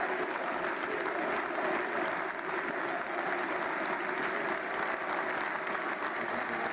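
Large football stadium crowd, a loud steady wash of crowd noise from the packed stands, heard from among the spectators.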